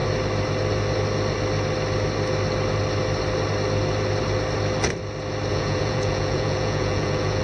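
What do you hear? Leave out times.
Komatsu PW180 wheeled excavator's diesel engine idling steadily.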